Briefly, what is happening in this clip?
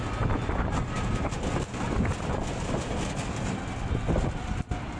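Steady road-traffic noise from vehicles moving in a rally, with many small knocks and rattles.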